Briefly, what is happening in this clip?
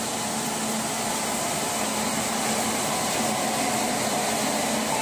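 Electric locomotive running slowly alongside a station platform: a steady whir with a low hum underneath.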